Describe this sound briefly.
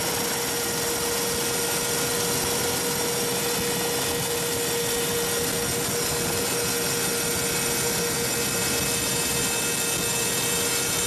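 Helicopter engine and rotor noise heard from aboard the aircraft: a steady whine over a constant rushing hum.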